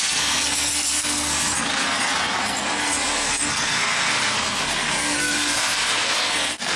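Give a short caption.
Steady machinery noise of a concrete block-making production line, with a few sharp metallic clicks.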